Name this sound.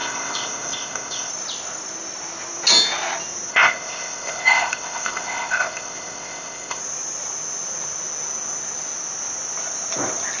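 pouring water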